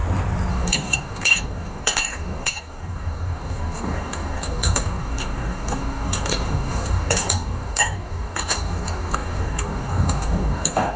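Eating at a table: short, scattered clicks and light clinks over a steady low hum.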